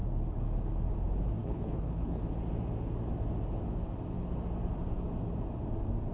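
Steady cabin noise of a car cruising on a motorway, heard from inside the car: a low rumble of tyres and wind with a faint engine hum.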